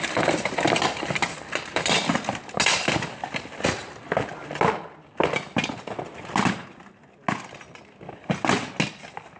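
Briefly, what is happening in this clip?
Steel swords and plate armour clashing in an armoured fight.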